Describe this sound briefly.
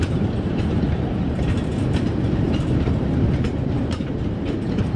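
A long train of steel peat wagons on a narrow-gauge field railway rolling past, wheels clacking over the rail joints with many sharp metallic clicks and clanks over a steady rumble.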